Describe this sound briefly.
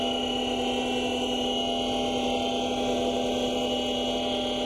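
Microlux 7x16 variable-speed mini lathe spindle running with a steady hum and whine while it turns a part under CNC control.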